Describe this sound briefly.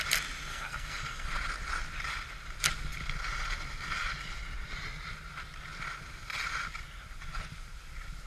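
Wind buffeting the microphone and the hiss of sliding over snow on a downhill ski run: a steady rumbling rush that swells and eases with speed.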